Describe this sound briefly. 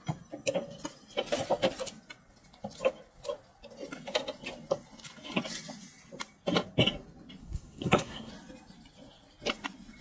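Irregular light clicks and knocks, scattered a few at a time.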